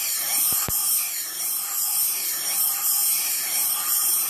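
Steel plane iron from a block plane being rubbed back and forth on wet abrasive sandpaper, a steady hissing scrape that rises and falls with the strokes as nicks are ground out of the edge. A single sharp click comes about a second in.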